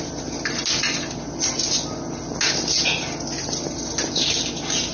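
Hard-boiled egg being peeled by hand, its cracked shell crackling and coming away easily in small irregular clicks, over a faint steady hum.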